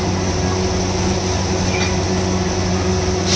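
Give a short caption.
Steady low machine hum of commercial kitchen equipment.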